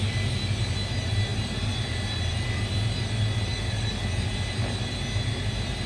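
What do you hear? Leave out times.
Handheld electric paint polisher running steadily while buffing a car's door panel: a constant motor whir with a thin high whine.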